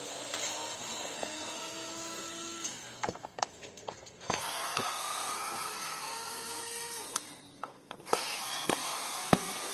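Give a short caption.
Cordless electric screwdriver running in reverse in several short runs, backing out the Phillips screws of a scooter's plastic air cleaner cover. Its motor whine drifts slightly in pitch, with a few clicks between runs.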